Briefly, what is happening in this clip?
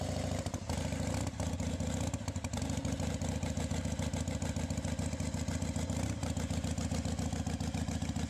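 1998 Harley-Davidson 883 Sportster's air-cooled 45-degree V-twin, carbureted and fitted with aftermarket Vance & Hines pipes, running steadily at a loud, even lope just after being started.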